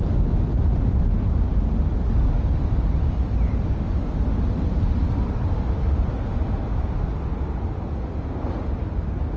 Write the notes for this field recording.
Tegel Airport, Berlin - wake vortex after airplane flyover. Recorded at the Western end of Tegel Airport - where the airplanes fly over landing. The interesting part starts at 00'50: after the flyover you can hear the sound of the wake vortex - or wing tip vortex - which is a trail of turbulent air following the airplane. The wake vortex creates a very subtle swish and rustle that pervades the whole area. It is not always so articulate and continuous as it was this time. [I used the Hi-MD-recorder Sony MZ-NH900 with external microphone Beyerdynamic MCE 82 with windshield and fur]